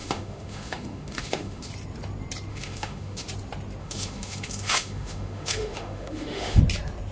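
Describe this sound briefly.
Scattered light clicks and scuffs of footsteps and of a phone being handled while someone walks across a tiled floor.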